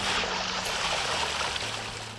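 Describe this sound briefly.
Spawning lake sturgeon thrashing at the surface in shallow water against the rocks.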